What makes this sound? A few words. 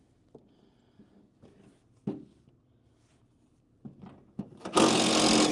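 impact wrench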